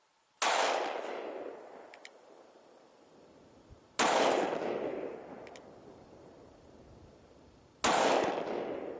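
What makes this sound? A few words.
pistol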